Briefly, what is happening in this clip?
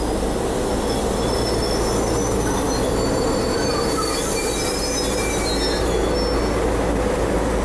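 SEPTA Regional Rail electric train moving along the platform, its wheels squealing in thin, high-pitched tones that come and go over a steady rumble.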